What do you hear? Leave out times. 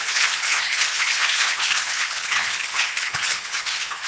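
Audience applauding after a talk.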